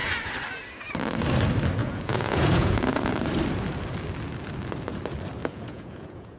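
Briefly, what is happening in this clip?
Aerial firework shells bursting one after another in a professional display.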